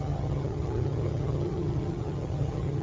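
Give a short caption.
A ferry's engine running steadily with a constant low drone, with an even hiss over it.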